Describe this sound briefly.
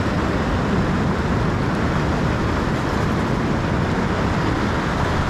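Fast-flowing river rushing over rocks.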